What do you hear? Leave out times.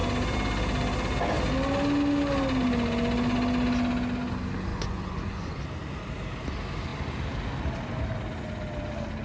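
Autocar roll-off garbage truck's engine running at a steady raised speed while the hydraulic tarp arm works.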